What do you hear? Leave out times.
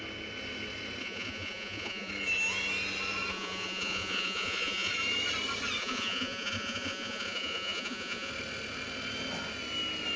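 Radio-controlled model Hitachi excavator's motors whining steadily while it digs and swings its bucket, the pitch gliding up and down at times as the machine works.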